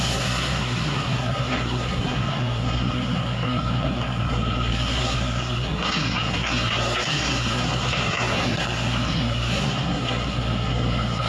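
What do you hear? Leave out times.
Hydraulic excavator's diesel engine running steadily as the machine wades across a river.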